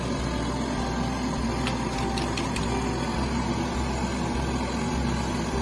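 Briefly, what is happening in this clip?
Steady hum and rush of a kitchen with gas stove burners running under the pots, with a few faint clinks of a metal strainer against the pot.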